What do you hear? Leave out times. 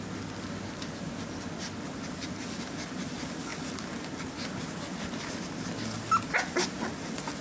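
Nursing 17-day-old puppies giving short squeaks and whimpers.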